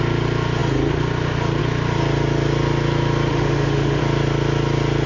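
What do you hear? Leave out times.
Mini excavator's engine running steadily while the bucket digs into cattails.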